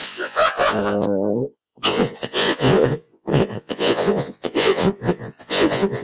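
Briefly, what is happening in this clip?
Teenage boy laughing hard.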